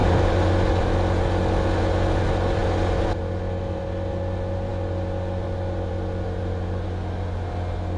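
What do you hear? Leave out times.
Motorcycle engine running steadily while riding.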